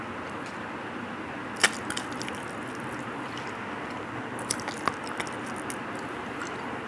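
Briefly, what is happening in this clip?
Hand-eating sounds: scattered soft clicks and smacks from chewing and licking fingers, over a steady hiss.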